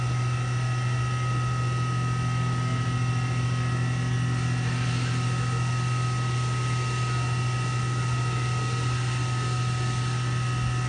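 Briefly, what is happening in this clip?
2003 Fadal 4020HT CNC vertical mill running: a steady low hum with a constant high whine, while its table traverses under the spindle.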